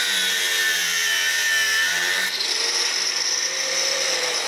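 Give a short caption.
Angle grinder with a cutting disc running continuously, cutting through a steel spacer ring and bearing race on a front wheel hub. Its whine sags and recovers in pitch several times as the disc is pressed into the cut.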